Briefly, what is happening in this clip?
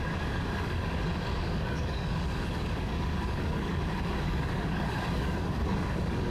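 Union Pacific coal train's coal cars rolling past close by, a steady, continuous rumble and rattle of steel wheels on the rails.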